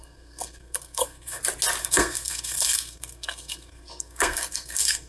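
Garlic cloves being skinned with a knife over a plate: dry papery skin crackling and tearing in irregular bursts, with sharp clicks of the knife, the loudest about two seconds in and again past four seconds.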